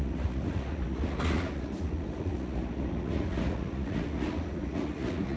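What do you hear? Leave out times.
Subway train running, heard from inside the car: a steady low rumble with a few short clacks from the wheels on the rails.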